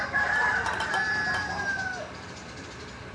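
A rooster crowing once: one long call of about two seconds that falls away at the end.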